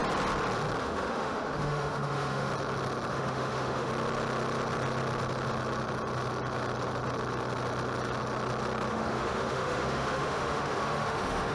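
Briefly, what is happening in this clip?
KTM 1050 motorcycle's V-twin engine running under way at steady revs, its pitch stepping up and down a few times, over a steady rush of wind noise.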